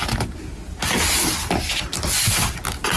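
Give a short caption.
Pages of an album photo book being turned and smoothed flat by hand: faint paper rustling and sliding in a run of short bursts, with a couple of brief pauses.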